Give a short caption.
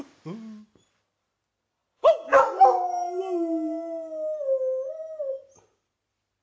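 Border Collie howling in four long, wavering phrases that glide up and down in pitch, with short silences between them, and a man's voice howling along with the dog.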